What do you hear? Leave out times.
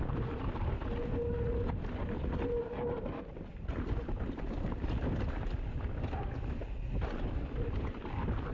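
Wind buffeting the camera microphone over the rumble and clatter of mountain bike tyres rolling fast down a rough dirt trail.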